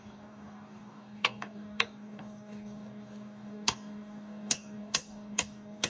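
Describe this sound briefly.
Hand hammer striking a heated three-quarter-inch steel bar on an anvil to bend it. Two blows come first.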